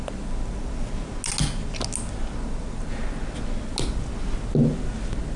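A few small clicks and taps from nail-care tools and a bottle being handled and set down on a table, with a duller thump near the end.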